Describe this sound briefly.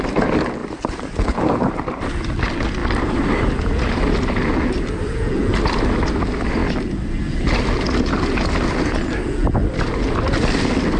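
Mountain bike descending a dirt trail at speed: wind rushing over the action camera's microphone and tyres rolling over the dusty ground, with occasional knocks and rattles from the bike.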